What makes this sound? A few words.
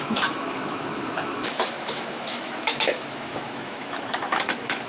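frying pan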